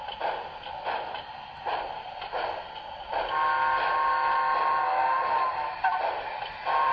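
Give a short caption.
Sound-equipped HO scale model locomotive's onboard sound.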